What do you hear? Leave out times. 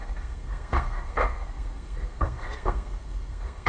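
Alpine coaster sled running down its metal rail track: a steady low rumble with frequent irregular clicks and knocks from the wheels and car over the track.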